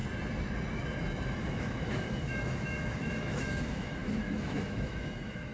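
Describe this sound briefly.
Container freight wagons rolling past close by.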